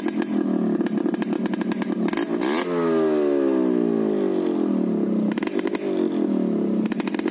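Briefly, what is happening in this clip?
Yamaha RX100 two-stroke single-cylinder motorcycle running through a modified old muffler.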